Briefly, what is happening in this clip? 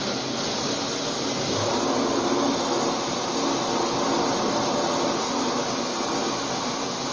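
Mirable shower head fitted with a Tornado Stick cartridge spraying at full tap flow into a bathtub.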